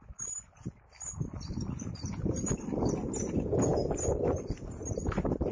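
Bare metal bicycle rims of a homemade toy cart rolling and rattling over a rough dirt path as it is pulled, building to a loud, uneven clatter from about one and a half seconds in.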